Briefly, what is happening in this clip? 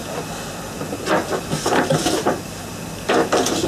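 Paper pages of an instruction booklet being handled and turned: a few short, soft rustles and flicks with quiet gaps between.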